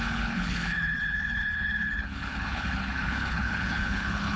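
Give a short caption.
SK Lite Modified race car's engine running hard at racing speed, heard from inside the cockpit, its pitch rising and falling through the laps.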